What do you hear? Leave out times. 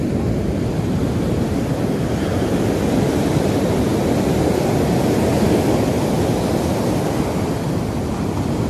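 Small Indian Ocean waves breaking and washing up a sandy beach.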